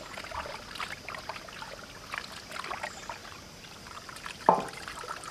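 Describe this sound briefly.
Water splashing, pouring and trickling as raw chicken pieces are washed by hand in a pan of water, with a few sharp knocks of a steel plate against the pan.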